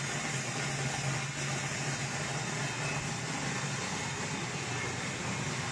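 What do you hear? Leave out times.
Raisin colour sorting machine running: a steady, loud mechanical hum, a strong low drone under an even hiss.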